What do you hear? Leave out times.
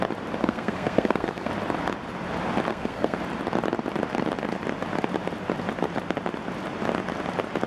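Heavy rain falling steadily, dense with many sharp, close drop hits.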